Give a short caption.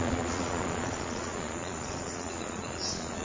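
Tropical rainforest ambience: a steady, high-pitched insect drone.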